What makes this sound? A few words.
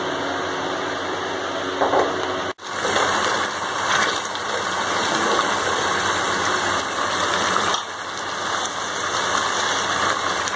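boiling sauce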